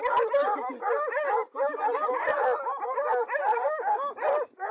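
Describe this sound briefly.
Pack of hunting dogs yelping and barking in a rapid, unbroken stream of short calls.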